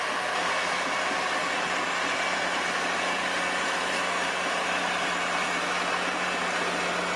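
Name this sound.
tile plow engine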